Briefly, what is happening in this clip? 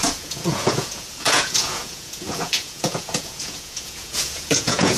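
Chopsticks and tableware clicking and knocking against a grill pan of pork belly and small side-dish bowls: irregular, scattered clinks.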